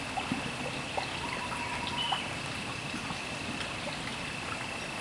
TaoMi Li., 青蛙阿婆的家 Puli Township - In the morning
Bird calls, Crowing sounds, The sound of water streams, Sound of insects
Zoom H2n MS+XY